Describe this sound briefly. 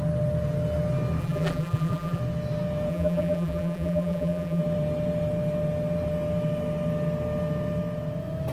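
Workshop machinery running with a steady low hum and a held whine.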